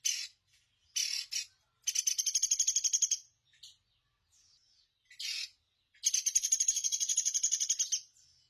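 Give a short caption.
Pelatuk beras, a small woodpecker, calling in a cage.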